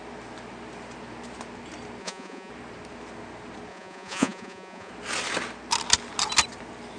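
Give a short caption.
Rubber sandals scuffing and clicking on a carpeted mat as bare feet step out of flip-flops and into slides: one knock, a short scuff.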